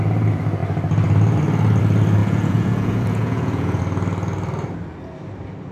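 Steady electric motor hum with a faint high whine, louder for about five seconds and then easing off, as a needle held in a hand tool is worked into a new sewing-machine needle plate to widen its undersized needle hole.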